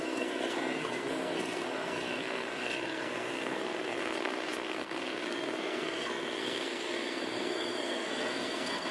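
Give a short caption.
Small electric motors and gearing of a radio-controlled model truck mixer running with a steady whine.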